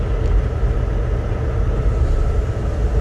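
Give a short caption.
Semi-truck engine running under way as the truck pulls out, heard from inside the cab as a loud, steady low rumble.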